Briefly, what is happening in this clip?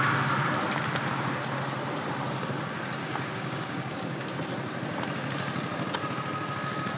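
Open wood fire burning, with steady rushing flames and scattered crackles and pops from the burning sticks.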